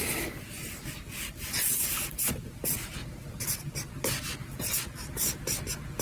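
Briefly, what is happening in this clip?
Yellow highlighter pen writing in cursive on notebook paper: faint, quick, irregular strokes of the felt tip scratching across the page.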